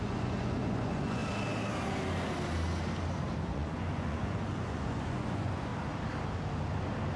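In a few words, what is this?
street traffic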